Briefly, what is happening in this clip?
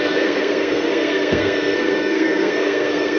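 Canister vacuum cleaner running at full speed, a steady hum with a high whine over it, picked up through its hose and floor wand. A few brief knocks come through.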